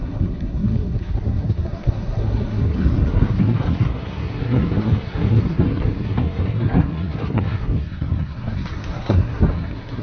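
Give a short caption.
Wind buffeting the microphone of a camera riding on a mountain bike descending a rough dirt singletrack, with frequent rattles and knocks from the bike over roots and stones.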